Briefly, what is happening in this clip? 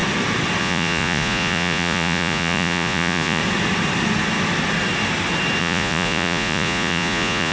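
Steam shrink tunnel and hot air dryer for bottles running: a steady, even roar of blowing air and steam, with a faint steady high tone over it.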